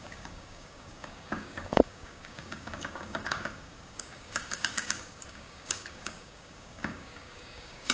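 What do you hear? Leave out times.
A thin stirring rod clicking and tapping irregularly against the side of a small glass beaker while wet cardboard is stirred in salt water.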